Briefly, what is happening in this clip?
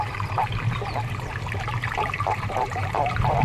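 Water trickling in a shallow stream.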